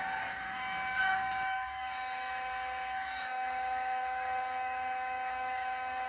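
CNC milling machine's spindle and end mill running an outside 2D contour finishing pass with flood coolant: a quiet, steady whine.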